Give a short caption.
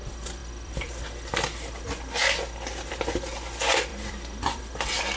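Allen & Ginter baseball trading cards being handled and sorted by hand: light taps and short rustling slides of card against card.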